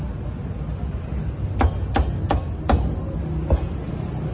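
Meat cleaver chopping cooked pork on a thick wooden chopping block: four quick chops a little more than a third of a second apart, then a lighter one, over a steady low background rumble.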